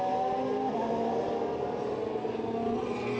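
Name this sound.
race car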